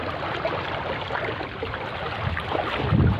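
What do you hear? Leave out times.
Wind buffeting the microphone over choppy seawater splashing and lapping around concrete pilings.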